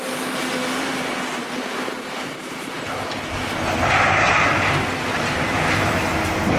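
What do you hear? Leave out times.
Heavy construction machinery running.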